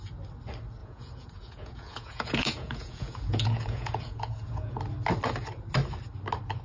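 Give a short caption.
Small stack of thin printed scripture cards handled by hand: soft rustling as the cards are flipped and shuffled, with scattered sharp clicks as card edges snap together.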